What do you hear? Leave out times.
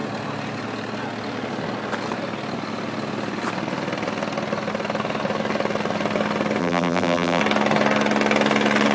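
Aerospatiale AS350B single-engine helicopter approaching and landing.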